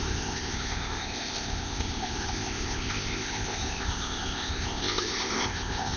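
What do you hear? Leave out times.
Muddy floodwater draining through a cleared storm-drain grate, a steady rushing with a deep rumble underneath.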